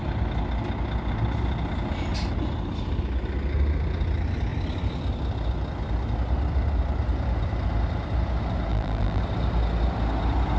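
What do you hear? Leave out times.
Classic diesel lorry engines running steadily as trucks pull away, with several short, sharp air-brake hisses.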